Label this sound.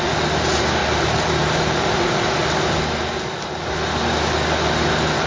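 air conditioner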